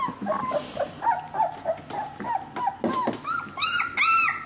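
Three-week-old Chinook puppies whimpering: a string of short, arching squeaks several times a second, with a few louder, higher-pitched whines about four seconds in.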